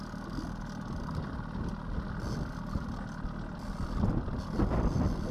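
Boat's outboard motor running steadily at low trolling speed, mixed with wind rumbling on the microphone; it gets slightly louder about four seconds in.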